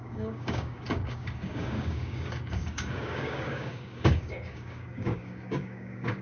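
Scattered knocks and bumps of furniture and household objects being handled and shifted, the loudest about four and a half seconds in and several smaller ones soon after, over a steady low hum.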